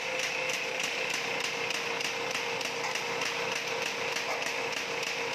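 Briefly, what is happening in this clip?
CHM high-speed single-knife paper sheeter running.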